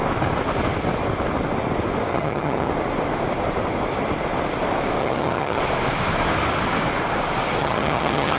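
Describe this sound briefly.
Steady rush of wind and rolling road noise from a pedal go-kart with hard plastic wheels running fast downhill on asphalt.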